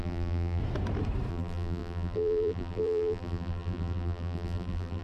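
Phone ringback tone heard over the phone's speaker: one double ring, two short low beeps a fraction of a second apart about midway through. A steady low car-cabin rumble runs underneath.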